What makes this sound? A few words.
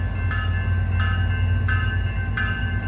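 crossing bell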